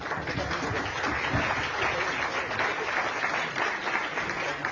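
An audience applauding: many hands clapping together, starting abruptly and keeping up a steady level.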